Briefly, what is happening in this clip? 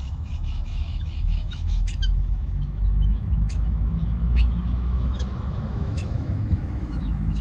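Birds calling outdoors: many short, high chirps and clicks.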